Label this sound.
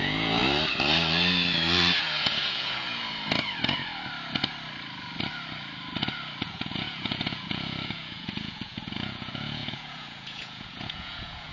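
motorcycle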